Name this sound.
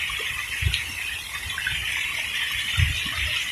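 fountain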